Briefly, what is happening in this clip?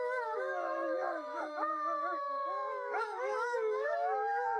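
A small pack of wolves howling in chorus.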